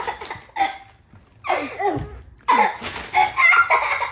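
A plastic bag crinkles briefly, then children burst into loud laughter in two bouts.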